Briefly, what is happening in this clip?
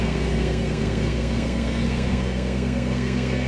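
Small engine of a two-stage walk-behind snowblower being restarted after stalling.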